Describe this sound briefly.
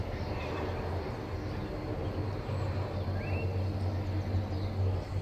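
Rural outdoor ambience: scattered faint bird chirps.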